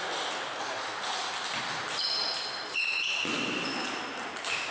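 Table tennis rally in a sports hall: the celluloid ball clicking off bats and table, with several high squeaks of shoes on the wooden floor partway through, over the steady hum of play and voices from other tables.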